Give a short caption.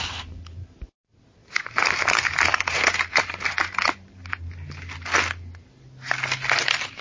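Crinkling and rustling of plastic packaging bags with scattered sharp clicks, as the plastic parts of a boxed Unimat 1 Classic machine-tool kit are handled in their foam tray. It comes in several bursts with quiet pauses between them.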